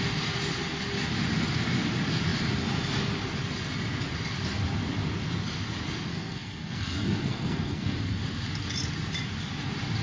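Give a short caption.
Wooden mallet tapping black cross connectors into a decorative georgian glazing bar.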